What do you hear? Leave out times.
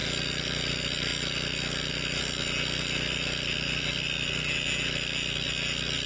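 Electric arc welding on steel sheeting.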